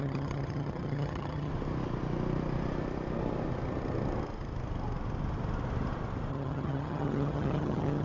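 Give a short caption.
Motorcycle engine running under way with steady wind and road noise on the microphone; the engine note shifts in pitch several times.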